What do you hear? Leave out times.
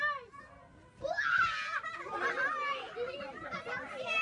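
A group of young children shouting and squealing excitedly, many high voices overlapping.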